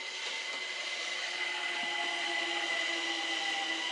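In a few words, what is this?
electric train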